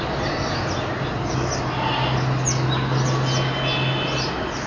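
Small birds chirping in many short, high calls over a steady low hum, with one sharp click near the end.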